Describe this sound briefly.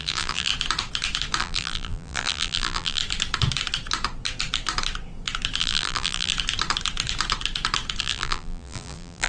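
Continuous two-handed typing on a Savage 65 custom 65% mechanical keyboard with Holy Polar Panda tactile switches lubed with Krytox 204, an FR4 plate, polyfill dampening and GMK keycaps: a dense stream of key clacks broken by a few short pauses.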